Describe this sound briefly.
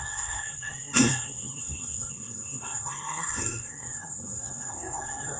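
Chickens clucking and a rooster crowing, faint.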